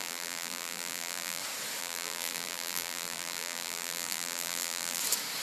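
Steady outdoor background hiss, with a few faint light clicks and rustles about two-thirds of the way in.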